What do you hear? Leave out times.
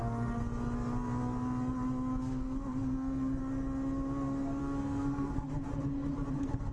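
Honda Civic rally car's engine revving hard under full throttle, heard from inside the cabin.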